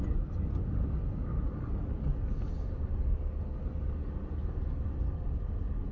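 Car driving along a mountain road, with a steady low engine and road rumble and a few light clicks and knocks.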